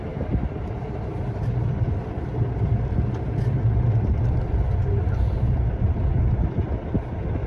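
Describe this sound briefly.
Semi truck on the move, heard from inside the cab through an open side window: a steady low engine and road rumble with a rush of wind and road noise.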